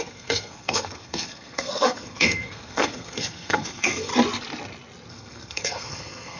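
A spatula stirring and scraping shredded chicken through thick tomato gravy in a metal kadai, with a stroke against the pan about two to three times a second and a faint sizzle underneath. The strokes die away about two-thirds of the way through, leaving mostly the low sizzle.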